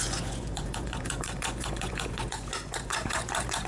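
Fork whisking a wet mixture of beaten egg, barbecue sauce and seasonings in a small bowl, ticking against the bowl in quick, regular clicks, about six a second, that start just under a second in.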